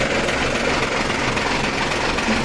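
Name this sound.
diesel engine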